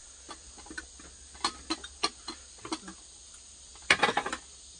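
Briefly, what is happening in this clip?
Steady high chirring of insects in the background.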